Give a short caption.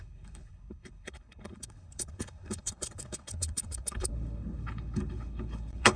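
Cordless drill-driver backing out the last screw from a steel electrical box. A run of rapid clicks comes first.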